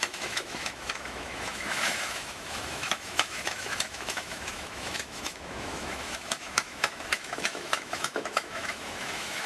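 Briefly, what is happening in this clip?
Dry bamboo leaves and stems rustling and crackling as bamboo poles are dragged and handled, with many small clicks throughout.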